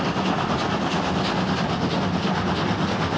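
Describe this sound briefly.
Class 44 three-cylinder 2-10-0 steam locomotive working hard under a heavy freight load, its exhaust beating in a rapid, steady rhythm, with the rumble and clatter of the freight wagons rolling by.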